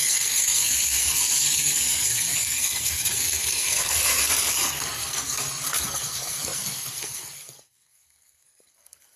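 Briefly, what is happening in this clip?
Battery-powered plastic toy train running on plastic track: a small electric motor whirring over the rattle of its wheels, with a few sharp clicks.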